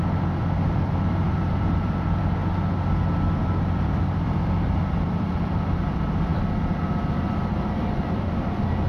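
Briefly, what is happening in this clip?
Diesel railcar of the Hitachinaka Seaside Railway Minato Line running along the line, heard from inside the cabin: a steady engine drone and low rumble with faint steady whining tones above it.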